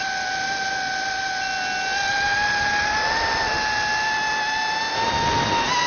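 Airblade ZMR150 mini quadcopter's motors and propellers whining steadily, heard from its onboard camera, the pitch slowly rising as it speeds up on a low pass over the ground. A rush of noise comes in near the end.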